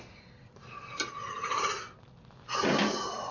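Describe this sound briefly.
Irregular rubbing and scraping with scattered clicks as the rubber door seal and its metal retaining wire are pulled and worked off a Whirlpool front-loading washer's tub.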